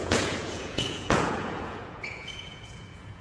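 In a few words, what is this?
boxing punches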